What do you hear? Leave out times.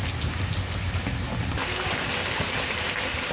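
Hot oil sizzling steadily in a wide metal pan as triangles of qadmal dough deep-fry, with scattered small crackles and pops.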